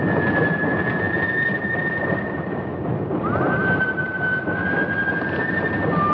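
A slow tune whistled in a few long held notes, each sliding up into place, with a new phrase about three and a half seconds in. Under it runs the steady rumble of a moving train.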